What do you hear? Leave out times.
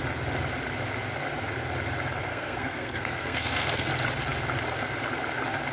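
Lentil vadais deep-frying in hot oil: a steady bubbling sizzle.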